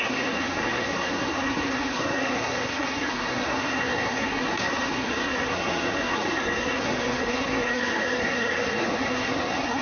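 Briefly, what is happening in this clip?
Steady machinery hum with several held tones from a large Ro-Ro passenger ferry lying alongside.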